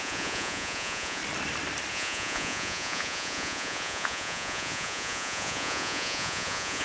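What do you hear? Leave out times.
Steady rain falling.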